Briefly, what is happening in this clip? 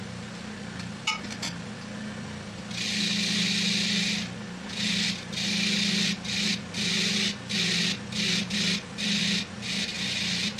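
Bench grinder motor running steadily with a wire wheel, as bolts are pressed against the spinning wire brush again and again in short scratchy bursts to strip the rust.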